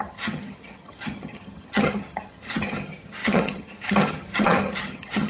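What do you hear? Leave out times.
Kitchen knife chopping onion on a wooden cutting board.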